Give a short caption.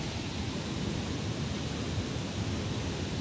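Steady, unbroken rush of water, the noise of a waterfall and water running over rock and steps.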